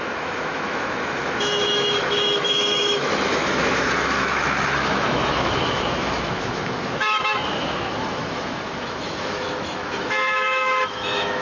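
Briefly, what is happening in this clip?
Horns sounding in short blasts over a steady rumble of a crowded passenger train approaching.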